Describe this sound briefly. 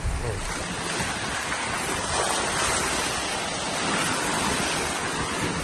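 Sea waves washing and breaking over rocks.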